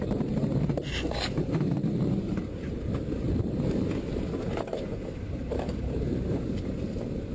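Loud, steady low rumble on a small fishing boat at sea: wind buffeting the body-worn microphone over the boat's running engine, with a brief scrape about half a second in.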